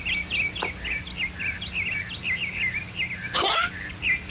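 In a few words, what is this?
sheep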